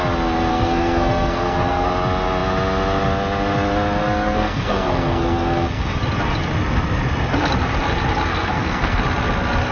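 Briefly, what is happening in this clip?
Two-stroke engine of a home-built Minsk motorcycle under way.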